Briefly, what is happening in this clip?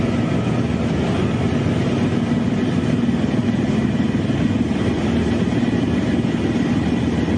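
Airbus H130 helicopter's main rotor and turboshaft engine heard from inside the cabin during the landing approach.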